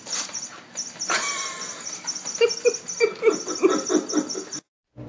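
A person laughing in a quick run of short bursts, after a brief high squeal. The sound cuts off abruptly near the end.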